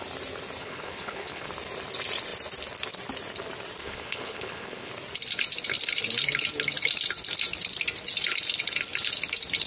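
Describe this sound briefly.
Tuna, baby jackfruit and cabbage-leaf rolls deep-frying in coconut oil in a metal wok over a wood fire.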